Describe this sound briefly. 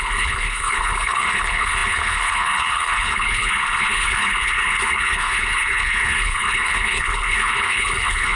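BMW R 1200 GS boxer-twin engine running steadily under way, with constant wind and road rush over the microphone.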